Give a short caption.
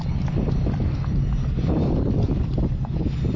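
Wind buffeting the camera microphone with a steady low rumble, over irregular knocks and rustles of hands handling a large fluke caught up in a mesh landing net and working at the tangled jig and line.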